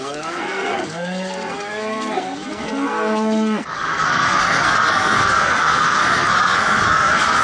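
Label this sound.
cattle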